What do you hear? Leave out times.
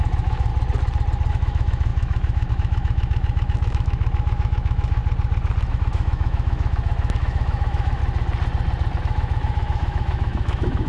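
2021 Indian Challenger Dark Horse's liquid-cooled PowerPlus V-twin idling steadily.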